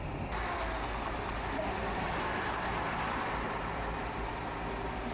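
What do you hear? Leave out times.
Steady rumble of engines and road traffic in slow, congested traffic, heard from inside a car.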